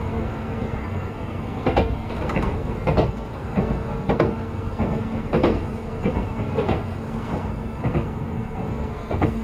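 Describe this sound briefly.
Kintetsu limited express train running, heard from inside the carriage: a steady rumble and hum.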